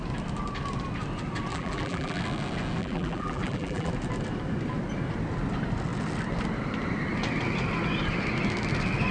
creaking ropes, wind flaps the tarp
the city, the country & me: july 24, 2009